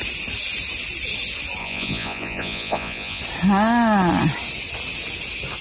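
Steady high-pitched chorus of rainforest insects. About halfway through, one short call rises and then falls in pitch.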